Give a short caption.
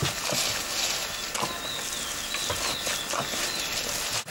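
A digging tool's blade chopping into loose dry earth: a handful of irregular, faint knocks and scrapes.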